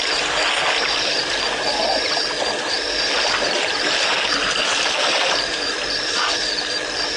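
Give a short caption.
Elephants drinking at a waterhole.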